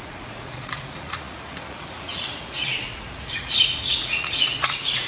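A cat crunching dry kibble from a small bowl, making irregular crisp clicks, with short high chirps mixed in, busier in the second half.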